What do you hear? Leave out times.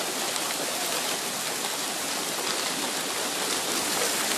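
Hail and heavy rain pelting down on the yard and house, a dense, steady hiss.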